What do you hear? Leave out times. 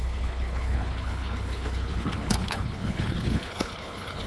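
MG Midget's four-cylinder engine idling steadily.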